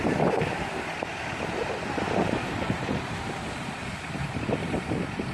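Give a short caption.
Wind gusting across the microphone in irregular low buffets, over the wash of surf breaking on the beach.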